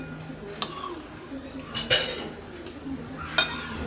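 A metal spoon clinking against a ceramic bowl of noodles: three separate clinks about a second and a half apart, the middle one the loudest, with a short ring.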